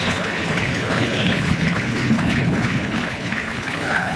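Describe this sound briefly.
Audience applauding, with a few voices in the crowd.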